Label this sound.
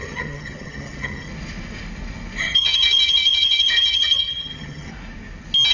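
telephone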